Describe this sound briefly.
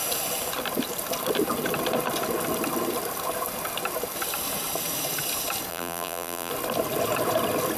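Underwater sound of a scuba diver breathing through a regulator.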